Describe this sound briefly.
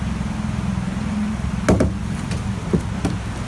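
Outboard motor of a small aluminium launch running steadily, with occasional sharp knocks.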